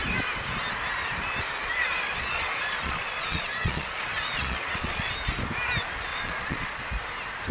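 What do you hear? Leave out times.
Seabird colony calling: a dense, continuous chorus of short overlapping calls from many birds, with irregular low rumbling gusts of wind on the microphone.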